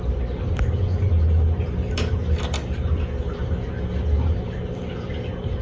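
Saltwater aquarium equipment humming steadily, with a faint trickle of water. A sharp click comes about half a second in, and a few more come close together between two and two and a half seconds in.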